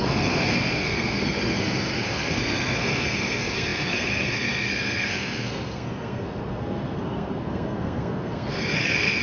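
E7 series Shinkansen train rolling slowly alongside the platform, a steady rumble with a high hiss over it. The hiss fades out about five and a half seconds in and comes back near the end.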